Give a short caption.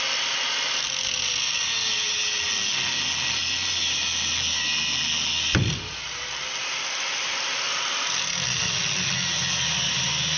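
Angle grinder with a cutoff disc cutting through rust-seized steel U-bolts on a truck's rear leaf-spring mount. It runs almost without a break, its pitch sagging and recovering as the disc bites into the metal.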